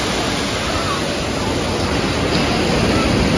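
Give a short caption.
Steady rushing noise of wind and sea.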